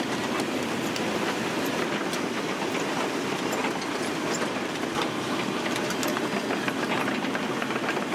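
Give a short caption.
Heavy construction machinery running with a steady, dense rattling clatter.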